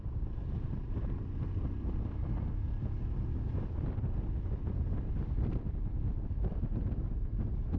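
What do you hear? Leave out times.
Wind buffeting the microphone, steady and heavy, over the Royal Enfield Himalayan's 411 cc single-cylinder engine running as the motorcycle rides along.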